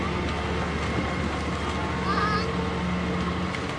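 Diesel engine of a wheeled Hitachi excavator running with a steady low hum as it works among demolished shacks. A brief wavering high call sounds about halfway through.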